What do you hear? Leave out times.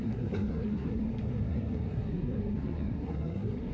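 Jet airliner engines running at taxi power, heard inside the cabin beside the engine: a steady rumble with a constant low hum.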